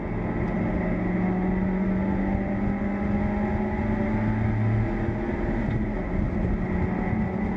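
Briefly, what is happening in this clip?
Mazda MX-5 race car's four-cylinder engine heard from inside the open cockpit, pulling hard at high revs along with wind and road noise.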